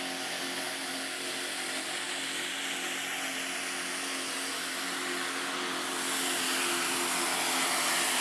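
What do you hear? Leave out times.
Diesel pickup truck engine at full throttle, dragging a weight-transfer pulling sled down a dirt track.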